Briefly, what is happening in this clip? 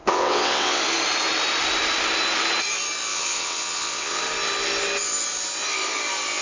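HiKOKI abrasive cut-off saw grinding through a steel tube, a loud grinding hiss with a faint steady high whine.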